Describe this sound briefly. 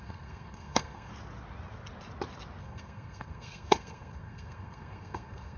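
Tennis racket striking the ball in a baseline rally on a clay court.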